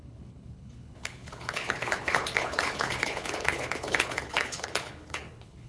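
A small audience clapping, starting about a second in and dying away near the end.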